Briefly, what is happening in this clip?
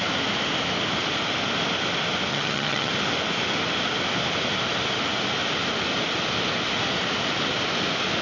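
Swollen mountain stream in spate after a thunderstorm, whitewater rushing over and around boulders in a steady, dense rush of water noise.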